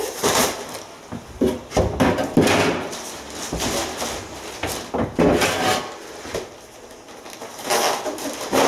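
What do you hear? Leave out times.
Handsaw sawing through a 200 mm roll of loft insulation still in its plastic wrapping: runs of rapid back-and-forth strokes.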